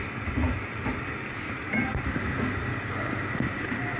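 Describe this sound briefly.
Sliced onions frying in hot oil in a pan while a spatula stirs them: a steady low sizzle, with scraping and a few sharp taps of the spatula on the pan.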